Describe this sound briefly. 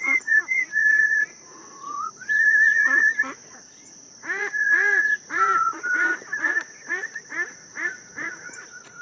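A person whistles a string of held notes and short warbling trills, calling to a male northern cardinal.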